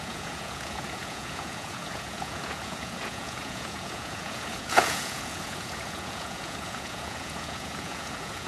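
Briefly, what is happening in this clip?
Water splashing steadily from a tiered stone fountain, its jets and overflow falling into the basin. Two sharp knocks stand out.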